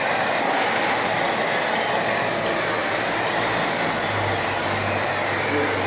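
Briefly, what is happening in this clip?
Handheld propane torch burning with a steady hiss.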